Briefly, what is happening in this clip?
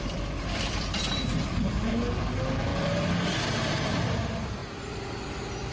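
Engine of a Crane Carrier Labrie Expert automated side-loader garbage truck pulling away and fading into the distance, with short hisses of its air brakes.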